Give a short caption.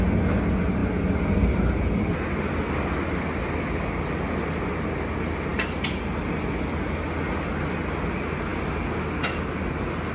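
Steady machinery noise with a low hum.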